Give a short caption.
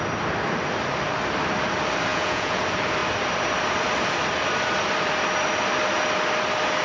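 Airliner's engines running at the airport, a steady dense roar.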